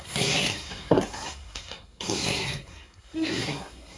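Low, indistinct voice sounds in a small room, with a sharp click about a second in.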